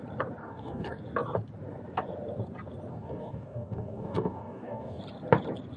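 Light clicks and knocks of intake-kit parts being handled: rubber adapter inserts and the intake tube. One sharper knock comes about five and a half seconds in.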